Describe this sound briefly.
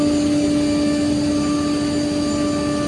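CNC nesting router running, its spindle giving a steady whine over the hiss of routing and dust extraction as it cuts a wood-grain panel.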